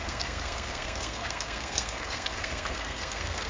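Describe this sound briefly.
Steady hurricane rain falling on a yard and garden, with scattered drops ticking close by and a low rumble underneath.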